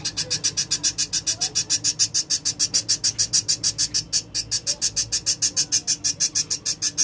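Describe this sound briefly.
Budgerigar chirping.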